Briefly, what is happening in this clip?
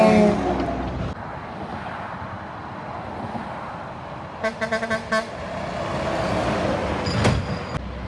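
Loaded dump trucks passing close by, their diesel engines and tyres running, with truck horns sounded in several bursts of short toots.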